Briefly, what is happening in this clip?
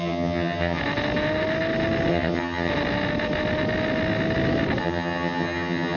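Racing engine at high revs heard onboard, with heavy wind rush.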